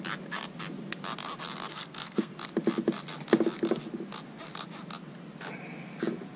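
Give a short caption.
Striped raphael catfish croaking in short grunting bursts as it is held out of the water, a sound these fish make by rubbing their pectoral fin spines in their sockets.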